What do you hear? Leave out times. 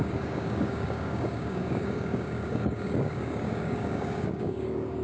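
Motorcycle engine running steadily while riding, with road and wind noise on the microphone.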